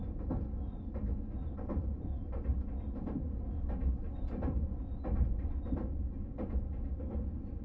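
Tobu 500 series "Revaty" limited express train running, heard from inside the cabin: a steady low rumble with frequent irregular clicks from the wheels on the track.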